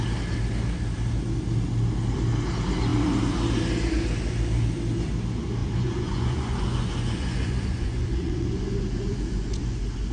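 Virgin Voyager diesel multiple unit moving past along a platform: a steady low drone from its underfloor diesel engines, with rushing wheel noise that swells three times as cars go by.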